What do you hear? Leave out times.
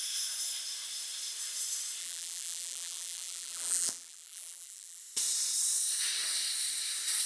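ArcCaptain Cut 55 ProLux plasma cutter at 45 amps cutting rust-scaled quarter-inch steel plate.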